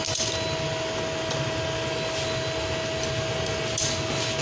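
A metal knife clicking against the pizza dish as the pizza is cut: two quick clicks just after the start and one more about four seconds in, over a faint steady hum.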